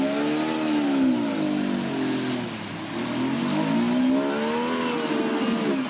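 Jeep engine revving hard in two surges as it is driven through a deep mud hole, rising in pitch, falling away, then rising again.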